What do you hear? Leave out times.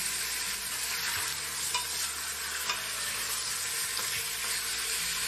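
Pork pieces and vegetables sizzling in a stainless steel stockpot, stirred with a wooden spoon, with a few light clicks of the spoon against the pot.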